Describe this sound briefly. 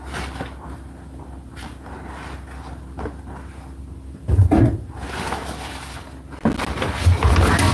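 Indesit IDC8T3 condenser tumble dryer running, with a steady hum while the drum turns. Irregular thuds and knocks come from the load tumbling in the drum.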